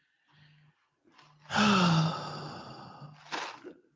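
A woman's long sigh into the microphone, breathy with a voiced tone that falls in pitch, about two seconds in. It is followed by a short breath.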